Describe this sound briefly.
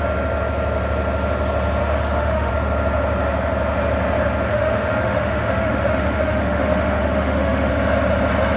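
MÁV M62 diesel locomotive's two-stroke V12 engine working hard as it accelerates a loaded ore train, a steady low drone that grows louder as the locomotive approaches.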